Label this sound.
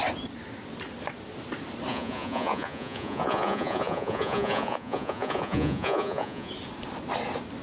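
knocking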